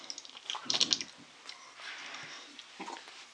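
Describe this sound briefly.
Close-miked wet mouth sounds of eating sticky honeycomb.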